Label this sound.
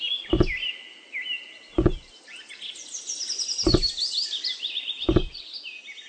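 clay model pieces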